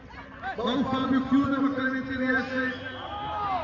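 Men's voices talking and calling out, with a single sharp knock at the very start.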